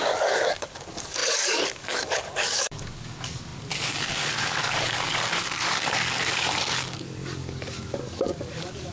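A spoon stirs and scrapes in a metal pot of sauce with irregular clatters. After a cut, a thick dark dressing is poured in a steady stream onto cucumbers in a plastic bowl for about three seconds, stopping abruptly, followed by a single sharp click.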